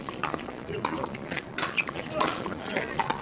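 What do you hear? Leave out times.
Pickleball paddles striking a hollow plastic ball in a rally, a string of sharp pops, with more pops from neighbouring courts.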